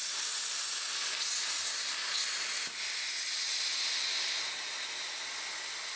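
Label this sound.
plasma cutter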